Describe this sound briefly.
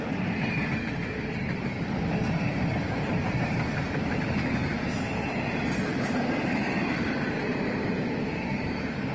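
Empty double-stack well cars of a long freight train rolling past at close range: a steady, loud rumble with a dense run of wheel clicks over the rail joints.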